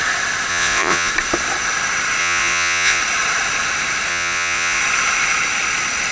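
Steady underwater hiss picked up through a sealed dive camera. A sharp knock comes about a second in, followed quickly by two lighter clicks, and another single click comes a couple of seconds later.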